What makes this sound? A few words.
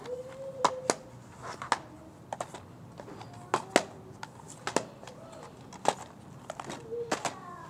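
clicks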